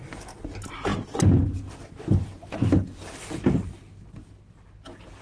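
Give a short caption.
Irregular metallic clunks and knocks as a 2010 Honda CR-V alternator is worked loose and pulled out of the engine bay.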